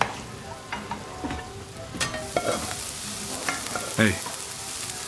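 Food sizzling in a pan in a restaurant kitchen, the hiss of the frying swelling up about one and a half seconds in, with scattered light clicks and clatters.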